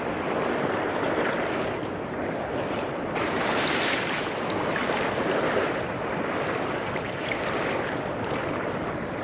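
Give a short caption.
Sea waves washing against a breakwater, with wind on the microphone.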